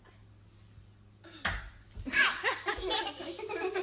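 A thump or two about one and a half seconds in, then a boy laughing in short bursts.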